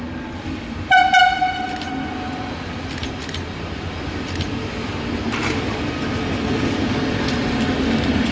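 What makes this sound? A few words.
train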